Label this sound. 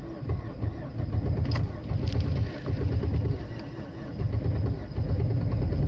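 car engine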